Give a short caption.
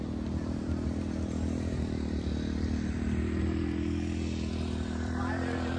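Small vehicle engine running steadily under way, its note holding an even pitch, with wind and rattle mixed in.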